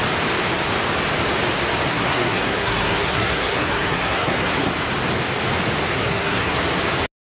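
Waterfall, a steady rush of falling water. It comes in quickly and cuts off abruptly near the end.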